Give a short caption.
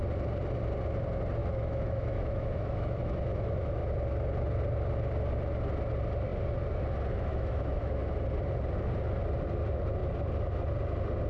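Harley-Davidson Pan America's Revolution Max 1250 V-twin running at a steady, unchanging pitch as the motorcycle is ridden, with a constant low rumble underneath.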